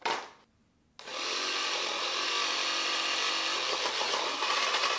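Battery-powered toy money gun firing: its small motor runs and spins out a stack of paper bills. The whirring starts about a second in and holds steady.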